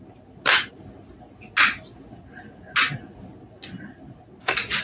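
Sharp, dry clicks as an opened 1954 wax pack and its brittle old gum pieces are handled on a marble tabletop: single clicks about once a second, then a quick run of three near the end.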